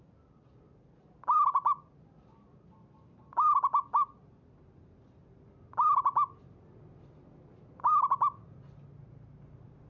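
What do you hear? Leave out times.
Zebra dove (perkutut) calling.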